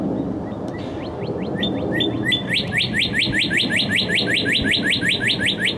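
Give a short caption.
Male northern cardinal singing. A few short whistled notes come first.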